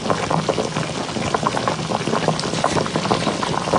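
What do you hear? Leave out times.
Hot pot broth boiling hard in a large steel pot: a steady, dense crackle of bubbling.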